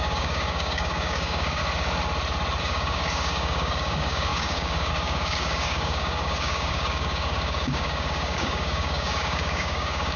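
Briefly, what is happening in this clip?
An engine running steadily at a constant speed.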